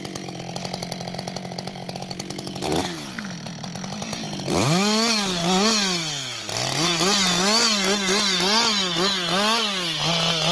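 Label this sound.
chainsaw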